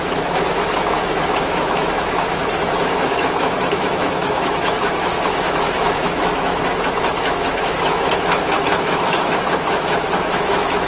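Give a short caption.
Milling machine running with its cutter steadily facing off the hard weld build-up on a malleable cast-iron axle ring, a continuous cutting noise at an even level. The weld has hardened the iron, so the cut throws sparks and smoke.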